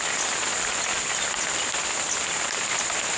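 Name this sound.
ambience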